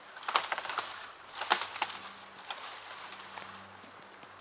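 Someone moving over the forest floor while gathering firewood: a few sharp, irregular snaps and crunches of sticks and forest litter in the first two seconds, then quieter.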